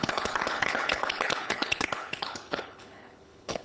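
A small group clapping, with distinct separate claps that thin out and die away about two and a half seconds in, then a last couple of stray claps near the end.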